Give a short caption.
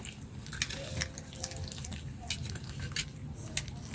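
Puppies eating from a plastic bowl.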